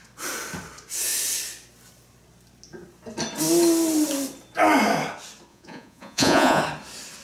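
A man breathing hard through reps of a heavy goblet squat, about 155 pounds held at the chest: a forceful, hissing breath every second or so, with a strained, voiced groan about three and a half seconds in at the bottom of a rep.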